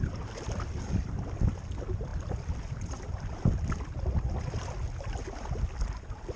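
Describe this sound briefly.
Wind buffeting the microphone over water lapping and splashing against a kayak's hull on a choppy lake.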